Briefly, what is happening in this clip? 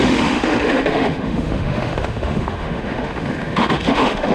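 Trek Slash mountain bike being ridden.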